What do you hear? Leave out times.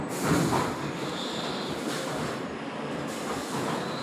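Automatic oval screen-printing machine for textiles running.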